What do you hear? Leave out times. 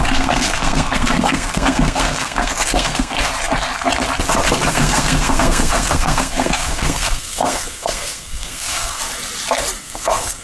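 A spatula stirring sweetened mung bean paste cooking down in a pot.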